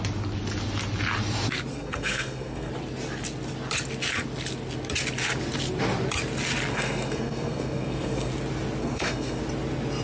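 Long knife slicing and scraping through raw fish flesh along the bones on a plastic cutting board: a run of short soft strokes, with one sharp knock about nine seconds in, over a steady low hum.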